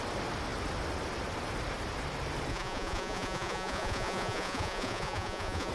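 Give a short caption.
Ocean surf.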